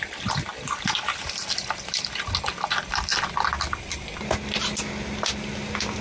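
Small hard objects clicking and cracking in an irregular run of sharp snaps. A steady low hum comes in about halfway through.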